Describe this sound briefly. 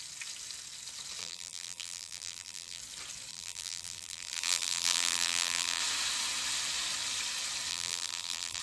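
Eggplant omelette frying in oil in a pan, a steady sizzle.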